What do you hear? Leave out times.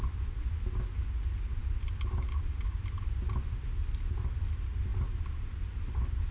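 Hedgehog eating from a steel dish.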